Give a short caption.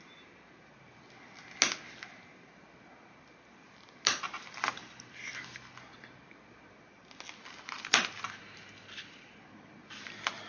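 Stone disc being pressure-flaked with an antler tool: many sharp clicks and snaps at irregular intervals as flakes pop off its edge.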